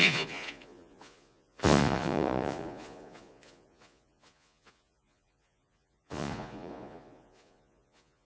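Two gunshots, each ringing out with a long echoing tail: a louder one about two seconds in and a second one about six seconds in.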